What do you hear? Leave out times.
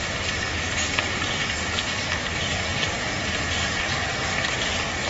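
Recorded rainfall: a steady soft hiss of rain with many small scattered drop ticks and a few louder drips.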